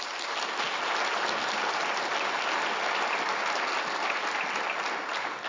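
Audience applauding: many hands clapping in a steady patter that starts at once and dies away near the end.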